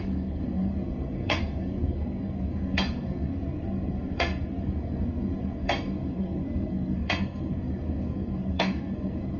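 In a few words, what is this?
knocking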